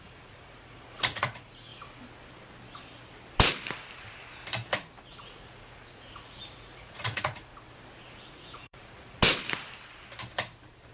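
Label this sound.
rifle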